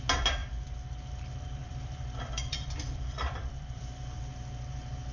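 A metal ladle dipping hot stock from a saucepan and pouring it into a pot of risotto, making a few brief clinks and splashes: one near the start and a cluster about two and a half seconds in. A steady low kitchen hum runs underneath.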